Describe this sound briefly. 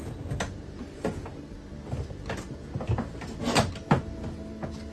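Irregular knocks, clicks and scrapes of hands handling wires inside an open wooden cabinet.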